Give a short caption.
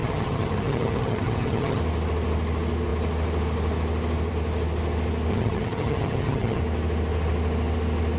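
Large band sawmill running steadily as its blade saws through a big log: a loud, unchanging low hum with a steady higher drone over it.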